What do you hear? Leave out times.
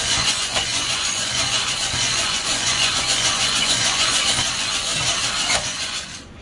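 Coffee beans tumbling and rattling inside a hand-cranked wire-mesh drum roaster as it turns, over a steady hiss.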